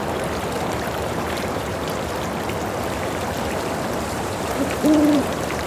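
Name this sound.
owl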